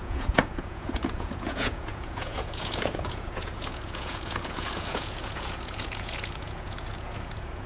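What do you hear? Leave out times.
Cardboard box and plastic packaging being handled while unboxing a receiver: bags crinkling, the box flaps and insert rustling, and scattered clicks and taps. A faint steady low hum runs underneath.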